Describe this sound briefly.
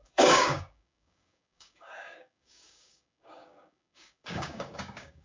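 A man coughing and clearing his throat in several short bouts.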